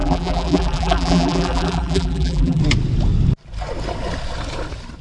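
A steady rushing outdoor noise with a heavy low rumble and faint voices in it. It cuts off abruptly about three and a half seconds in, then returns more quietly.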